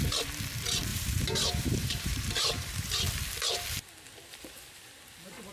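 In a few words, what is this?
frying pan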